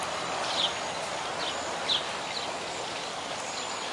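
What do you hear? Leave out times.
Bird calls.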